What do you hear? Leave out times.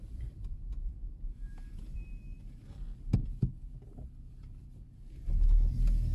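Car driving, a low rumble of engine and road noise.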